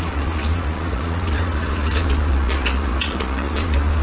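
Close-miked chewing of food with the mouth closed: soft wet mouth clicks scattered irregularly through, over a steady low hum.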